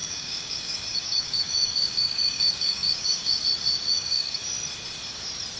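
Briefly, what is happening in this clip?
Jungle insects chirping, faint: several rapidly pulsing trills overlap.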